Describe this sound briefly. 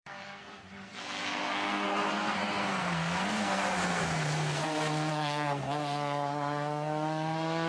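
Citroen Saxo hillclimb car's four-cylinder engine at high revs under hard acceleration, its pitch climbing slowly.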